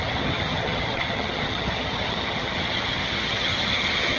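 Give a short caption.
Steady sound of running water from a small stream trickling over rocks and a thin waterfall spilling down a mossy cliff.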